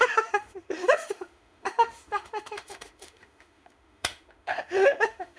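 Wordless vocal sounds and laughter, with a single sharp click about four seconds in.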